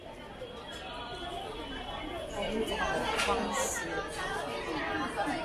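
Overlapping voices of shoppers and stallholders chattering along a crowded street market, getting louder about halfway through.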